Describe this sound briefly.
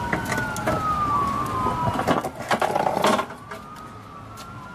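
A distant emergency siren wailing, its pitch slowly rising and falling.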